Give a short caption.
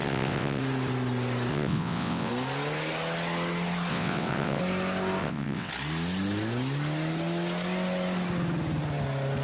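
Off-road 4x4 engine working in mud and snow.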